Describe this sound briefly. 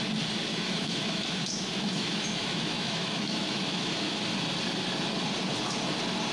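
Steady driving noise inside a car, played back from a videotape over courtroom speakers, with a few faint clicks.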